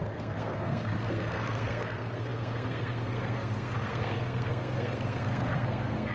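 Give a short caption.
Piston-engined propeller fighter aircraft flying a display pass.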